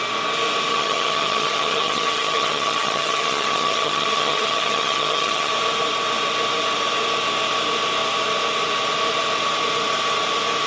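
Metal lathe running at about 1500 rpm with a steady machine whine. Its pitch rises briefly at the start as the spindle comes up to speed, while a carbide insert takes a light cut on a steel bar.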